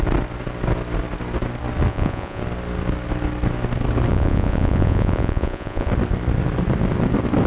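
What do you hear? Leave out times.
Small ducted FPV quadcopter's brushless motors and propellers buzzing loudly as it flies, heard from the drone's own onboard microphone, the pitch swelling up and down several times as the throttle is worked.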